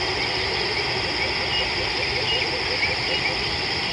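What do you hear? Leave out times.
Evening insect chorus, mainly crickets, a steady high-pitched trilling with a few short chirps, over a low, even rumble of background noise.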